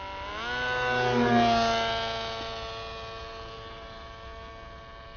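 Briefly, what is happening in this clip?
Electric motor and 13x8 propeller of a foam RC jet model whining in flight.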